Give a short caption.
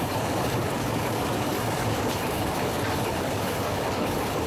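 Ore-crushing plant machinery running: a steady, loud mechanical clatter and rumble of crushers and belt conveyors, without pause.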